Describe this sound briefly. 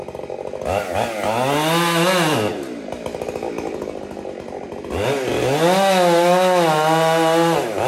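Two-stroke chainsaw revving in repeated bursts and dropping back to idle in between.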